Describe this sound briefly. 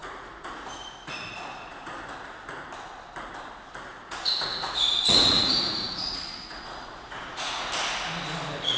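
A table tennis rally: the ball clicks off the paddles and the table in quick succession, each hit with a short, high ring.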